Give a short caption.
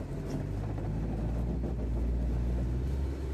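An off-road 4x4's engine running steadily under load in low gear, heard from inside the cabin, with a few sharp knocks from the rough ground.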